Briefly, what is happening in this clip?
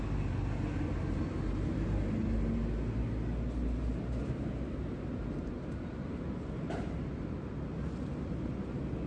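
City street ambience: steady traffic noise.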